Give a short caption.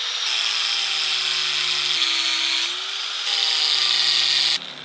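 Angle grinder cutting and trimming the edge of a thermoformed acrylic sheet: a loud grinding hiss over the motor's whine.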